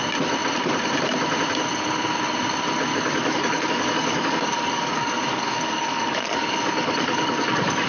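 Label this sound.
handling noise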